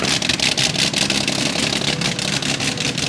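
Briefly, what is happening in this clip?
Vintage car engine running with rapid, closely packed exhaust pulses.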